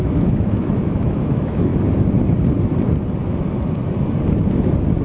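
Wind and rain rush on a helmet-mounted action camera's microphone while riding a Honda Africa Twin CRF1000L motorcycle at about 120 km/h in the rain: a steady, loud low roar.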